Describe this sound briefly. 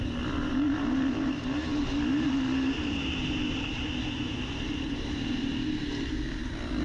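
Motocross bike engine running hard under race throttle, heard close-up from the bike's onboard camera, its pitch rising and falling as the throttle opens and closes.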